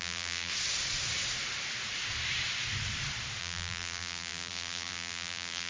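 Steady rainfall, an even hiss, with a low irregular rumble swelling about two to four seconds in.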